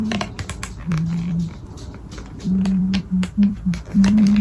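A few short, low hummed notes at slightly different pitches, over light clicks and taps of small plastic packaging being handled and pushed back into place.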